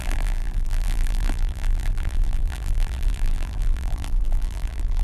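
Paper food wrapping crinkling and rustling as it is handled and opened, a dense run of small crackles, over a steady low hum.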